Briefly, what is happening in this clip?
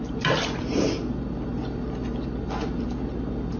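Stainless-steel pet bowls clinking as a dog eats and drinks from them.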